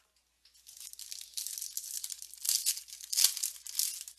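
Foil wrapper of a Panini Crown Royale football card pack being torn open and crinkled by hand: a run of crackling rips starting about a second in, loudest in the second half.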